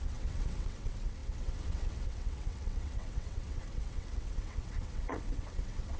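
Steady low rumble, with one short sound about five seconds in.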